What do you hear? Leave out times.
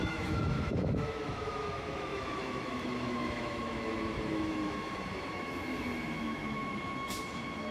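Queensland Rail electric multiple-unit train pulling into the platform, its motor whine falling steadily in pitch as it slows to a stop.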